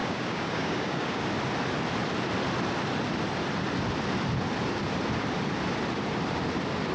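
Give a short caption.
White-water river rapids rushing over flat bedrock ledges: a loud, steady rush of water.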